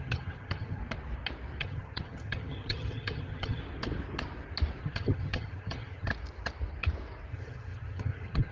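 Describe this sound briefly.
Wooden mallet knocking on the top of a bamboo stake, driving it into the ground.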